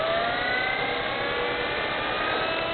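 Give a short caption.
Blade mCP X micro RC helicopter spooling up on the ground.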